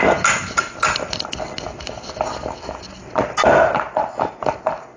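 Stainless steel mixing bowl clattering and knocking as oiled discs of dough are tossed and mixed in it by hand. A run of short light knocks, with louder clatters at the start and again about three and a half seconds in.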